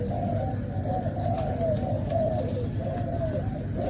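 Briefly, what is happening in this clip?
Several spotted doves cooing without a break, their coos overlapping and repeating, over a steady low rumble.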